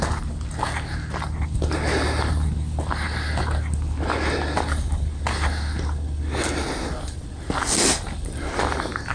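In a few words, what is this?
footsteps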